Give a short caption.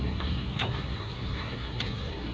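Metal tongs clinking and scraping against a steel wok as food is stir-fried, over a steady sizzle.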